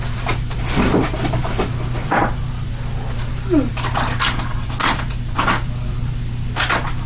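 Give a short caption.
Irregular clicks, knocks and rattles of someone rummaging through coloring supplies in search of a dark blue, over a steady low hum.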